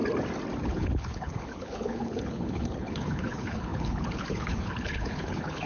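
Water trickling and lapping along the hull of a pedal-driven fishing kayak under way, with a single low knock about a second in.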